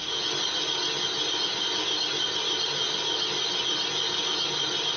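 Metal lathe boring out a Moto Morini motorcycle cylinder with a boring bar: a steady cutting noise with a high, even whine.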